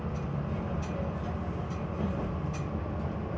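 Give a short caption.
Single-car diesel railcar running along single track, heard from inside the cab: a steady low engine drone, with sharp clicks of the wheels over the rail joints at irregular intervals.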